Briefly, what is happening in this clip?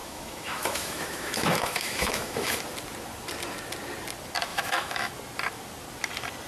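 Red fox feeding and shifting about in a wire dog crate.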